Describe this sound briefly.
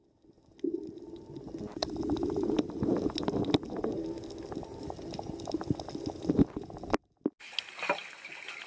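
Muffled underwater sound recorded by a camera while snorkeling over a reef: water rushing and bubbling with many small crackling clicks throughout.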